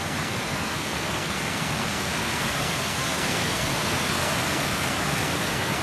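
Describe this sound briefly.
Steady rushing of a river cascading over rock ledges into a pool.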